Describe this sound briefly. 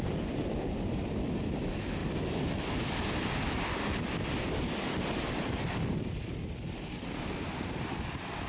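Ocean surf breaking and washing up the beach.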